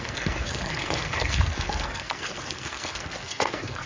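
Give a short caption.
A small flow of water trickling along a roadside ditch, a steady hiss, with scattered clicks and crunches over it.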